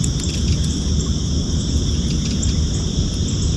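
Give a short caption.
A steady chorus of insects, a constant high-pitched drone that holds unchanged, over a low rumble of background noise.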